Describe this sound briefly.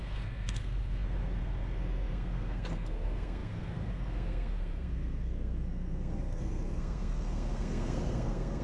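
Semi-truck diesel engine running as the tractor-trailer drives off, heard from inside the cab.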